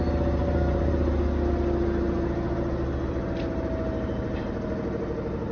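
Front-loading washing machine's drum motor winding down after a spin: a steady hum with a whine that slowly falls in pitch as the level eases off.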